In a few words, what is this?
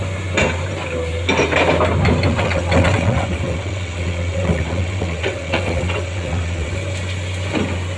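excavator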